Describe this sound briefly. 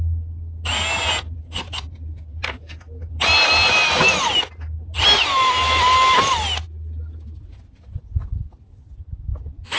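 Cordless drill boring handle holes through a wooden cabinet door with a 3/16-inch bit guided by a drilling jig.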